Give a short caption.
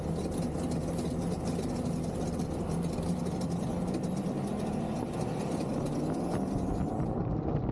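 Engine of a 1300-horsepower sand rail running hard during a dune ride, its pitch rising and falling with the throttle.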